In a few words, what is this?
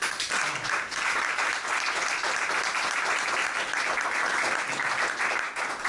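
applause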